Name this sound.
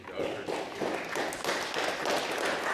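applause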